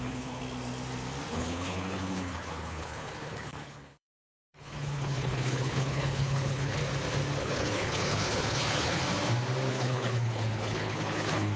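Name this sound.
car engine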